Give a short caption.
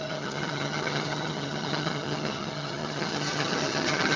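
New Jersey Transit passenger train sounding its multi-tone horn in two blasts.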